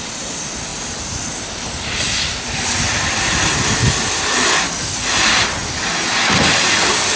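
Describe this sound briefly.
Steady hiss of water spraying from a garden hose while a long-handled wash brush scrubs a car's body.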